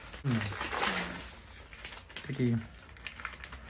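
Gift wrapping paper crinkling and rustling as it is pulled open by hand, with the densest crackling about a second in and lighter rustles after. A short spoken "yes" comes over it.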